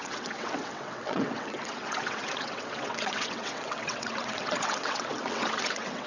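Water splashing and lapping at the side of a skiff as a jack is held in the water by hand and released, kicking and splashing as it swims off. There is one sharper hit about a second in.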